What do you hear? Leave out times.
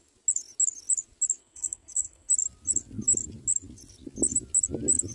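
Pipit nestlings begging.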